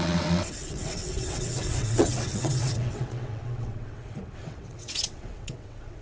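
Single-bevel sashimi knife blade stroked by hand on a whetstone, a scratchy rubbing for about two seconds: the last finishing strokes of hand sharpening. A steady hum stops under a second in, and a few light clicks come near the end as the knife is lifted off the stone.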